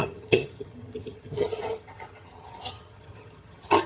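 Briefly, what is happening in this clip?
Stainless-steel steamer pot clanking as its tray of momos is set in and the steel lid is put on: several sharp metallic clinks with a short ring.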